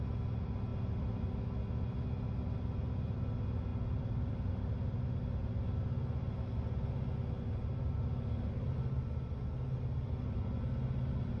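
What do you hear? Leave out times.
Mercedes-Benz Citaro C2 G hybrid articulated bus driving steadily at road speed, its diesel engine running under an even load, heard from inside the bus.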